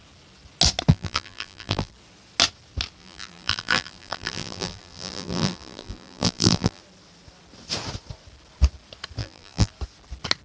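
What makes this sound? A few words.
toy dishes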